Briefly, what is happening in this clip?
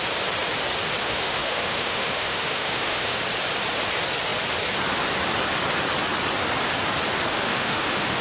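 Loud, steady hiss of steam escaping from the Gresley A4 Pacific steam locomotive Bittern as it stands in the station.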